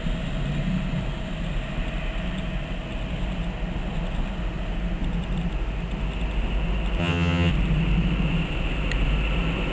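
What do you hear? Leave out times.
Diesel passenger train running past at low speed.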